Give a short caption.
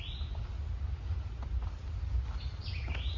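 Wild birds calling in woodland.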